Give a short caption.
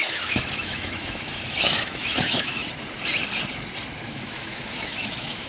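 Electric RC rock bouncer with an RC4WD R3 transmission and transfer case driving up a dirt hill.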